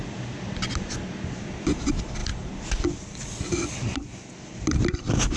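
Scattered clicks and light knocks of objects being handled on a workbench, with a denser run of knocks near the end, over a low steady hum.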